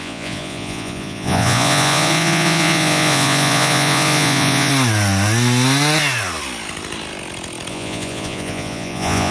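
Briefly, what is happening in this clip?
Stihl MS 362 two-stroke chainsaw bucking a log.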